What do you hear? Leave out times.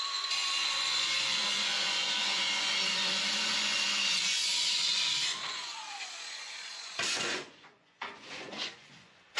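Cordless angle grinder with a cut-off wheel slicing through steel car-body sheet metal: a harsh hiss with a steady whine, in two long cuts. Each cut ends with the motor winding down.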